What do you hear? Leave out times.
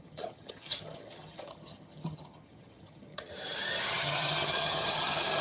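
A few light taps and clicks.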